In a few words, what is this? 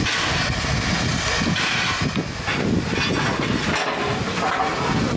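steam locomotive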